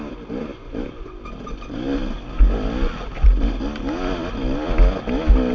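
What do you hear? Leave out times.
Dirt bike engine revving up and down over and over as the rider works the throttle along a rough, rocky forest trail, with low knocks and thuds from the bumps.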